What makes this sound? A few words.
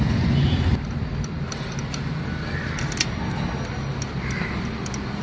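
metal parts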